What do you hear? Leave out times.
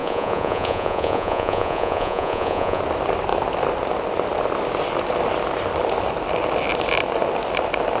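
Steady rain, a constant even hiss of falling water.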